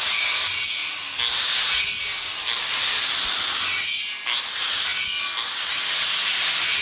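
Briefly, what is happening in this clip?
Angle grinder with an abrasive disc grinding steel square tubing: a high, rushing grinding noise.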